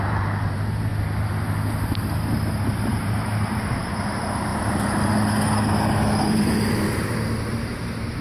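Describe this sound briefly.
Road traffic passing: vehicles go by one after another, swelling and fading.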